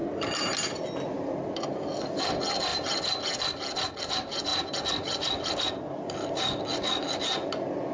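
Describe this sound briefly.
Metal file scraping across a forged steel hasp clamped in a vise.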